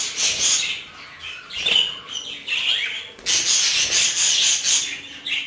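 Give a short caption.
Budgerigars chirping and chattering in repeated bursts of high twittering.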